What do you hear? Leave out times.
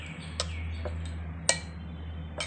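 Steel spoon clinking against a stainless-steel bowl and small metal kulfi moulds as thick batter is stirred and spooned out: scattered sharp clinks.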